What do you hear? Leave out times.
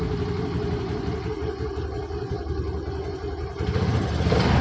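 Honda Aviator scooter's single-cylinder four-stroke engine kick-started: a few short knocks as the kick lever is worked.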